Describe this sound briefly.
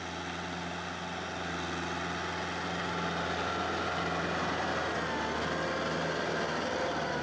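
Kubota M6040 tractor's four-cylinder diesel engine running steadily under load while it drives a rotary tiller through rice-field stubble.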